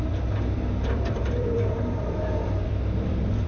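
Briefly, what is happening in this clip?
Bobcat 463 skid-steer loader running steadily under load while pushing dirt, heard from the operator's seat: a constant low diesel rumble, with a whine that rises and falls as the loader works.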